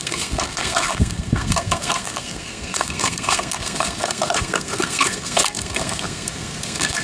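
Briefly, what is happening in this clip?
Raw pork ribs being mixed by hand with spices and chili in a metal pot.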